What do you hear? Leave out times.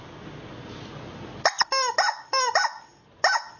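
Rubber chicken squeaky toy being squeezed.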